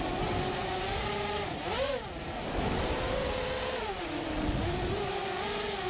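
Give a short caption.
FPV racing quadcopter's motors and propellers whining, heard from the onboard camera. The pitch swoops up and down continually as the throttle changes.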